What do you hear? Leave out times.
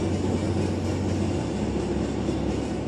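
Steady road noise inside a car cabin at highway speed: tyre rumble and wind.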